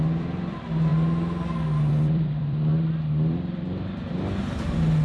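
Off-road 4x4's engine revving hard in waves as it drives through deep mud, the pitch rising, dipping and climbing again as the throttle is worked.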